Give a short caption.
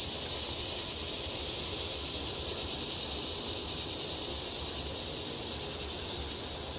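A chorus of cicadas singing.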